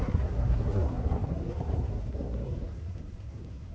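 Thunderstorm ambience: a low, rolling thunder rumble under falling rain, fading out steadily over the second half.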